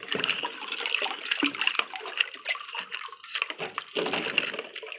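Shallow water sloshing and lapping in a basin as hands and plastic toy trucks move through it, with small irregular splashes and clicks.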